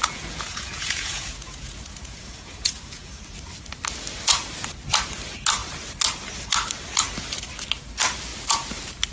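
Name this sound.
slime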